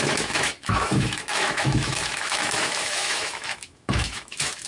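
Clear plastic bag crinkling and rustling as it is opened and a folded T-shirt is pulled out of it, with a thud about four seconds in.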